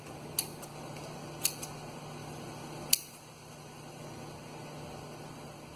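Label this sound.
clicks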